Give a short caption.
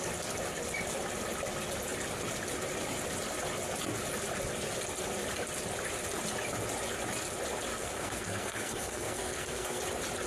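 Water rushing steadily through a Gold Hog Piglet high-banker sluice, fed by hose into the header box and washing down over the riffle mats.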